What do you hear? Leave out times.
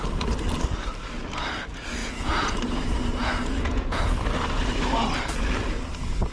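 Mountain bike descending a dirt and gravel trail at speed: tyre noise on loose ground and the bike rattling over bumps, with wind buffeting the action-camera microphone.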